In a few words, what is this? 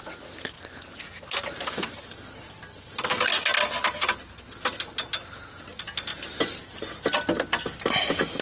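hand tools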